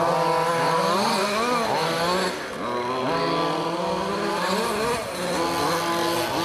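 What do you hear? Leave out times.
Small nitro engines of several 1/8-scale RC off-road buggies racing, each revving up and down as the cars accelerate and back off, with the pitches overlapping.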